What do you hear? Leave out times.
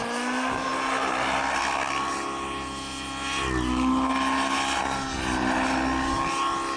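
Align T-Rex 700 radio-controlled helicopter flying aerobatics.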